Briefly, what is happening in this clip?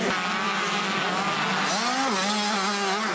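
Several motocross bike engines running at once, one holding a steady note while others rise and fall in pitch as the throttle is opened and closed.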